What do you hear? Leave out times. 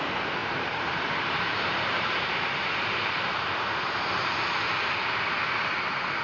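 Jet aircraft engine noise.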